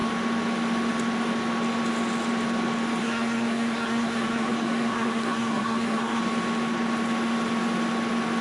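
TIG welding arc from a Lincoln Square Wave TIG 200 burning steadily: a constant buzzing hiss with a steady hum, as weld metal is built up.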